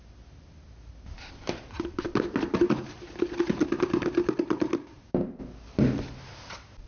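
Raw chicken pieces and flour knocking and rattling inside a lidded glass bowl as it is shaken hard to coat the chicken, for a few seconds, then two sharp knocks about half a second apart as the bowl is handled on the table.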